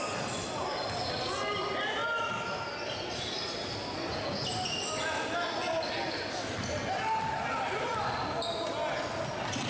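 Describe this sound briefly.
Basketball game in a large gym: the ball bouncing on the hardwood floor and sneakers squeaking briefly several times, under echoing chatter and shouts from players and spectators.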